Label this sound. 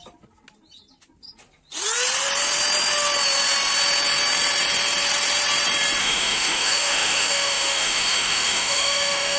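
router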